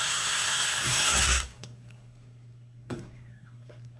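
Cordless power drill driving a screw through a molly into an aluminium rod. It runs, getting louder, and stops abruptly about one and a half seconds in; a few faint clicks follow.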